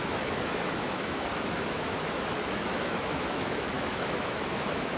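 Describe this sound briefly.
Small waterfall pouring over rock into a pool.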